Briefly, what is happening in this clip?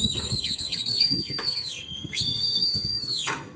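Loud, shrill human whistling, one whistle after another: long held notes, some warbled, many ending in a falling glide.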